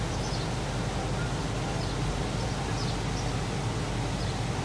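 Steady outdoor background noise with a few faint, brief high chirps of birds scattered through it.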